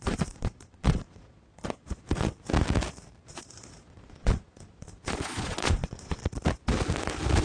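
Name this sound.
audio distortion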